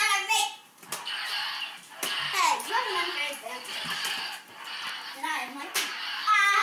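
Children shrieking and shouting without clear words during a play fight, with a few sharp knocks or smacks in between.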